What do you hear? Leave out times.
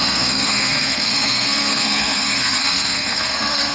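A couple of knocks.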